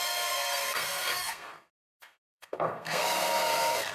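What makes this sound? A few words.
drill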